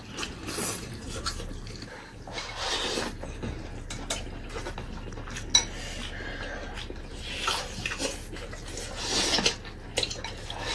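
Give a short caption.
Chopsticks clicking and scraping against porcelain bowls while rice and braised pig trotters are eaten, mixed with chewing and mouth noises.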